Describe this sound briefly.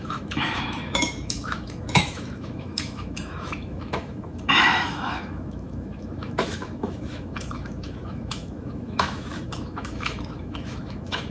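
A person chewing a mouthful of soft, creamy fettuccine with chicken and broccoli, close to the microphone: many short wet clicks and smacks from the mouth, with now and then a louder click.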